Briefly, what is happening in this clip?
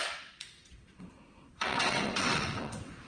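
Steel hand tools clinking and knocking as a 3/4-inch socket wrench is fitted and pulled on to loosen a bolt on a race car's front suspension. There are several sharp metal knocks at irregular intervals and lighter clatter between them.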